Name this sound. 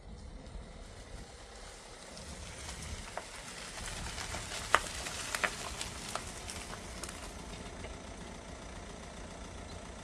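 car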